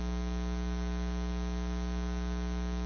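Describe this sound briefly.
Loud, steady electrical mains hum: a low drone with an even, buzzing stack of overtones, holding at one level with no other sound over it.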